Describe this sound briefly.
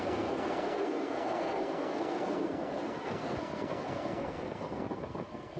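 A GE P42DC diesel-electric passenger locomotive with a 16-cylinder engine runs past at speed.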